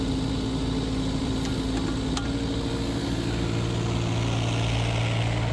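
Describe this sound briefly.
Kubota K008-3 mini excavator's three-cylinder diesel engine running steadily while the hydraulics work the boom and arm, its note shifting slightly each time a function takes load.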